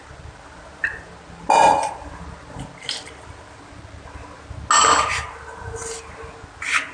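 Kitchenware clinking and clanking: faint clicks, then two sharp clatters of steel vessels and bowls about one and a half and four and a half seconds in, as milk is poured from a steel pot into a bowl and into the mixing bowl. Near the end comes a wire whisk knocking against a steel mixing bowl.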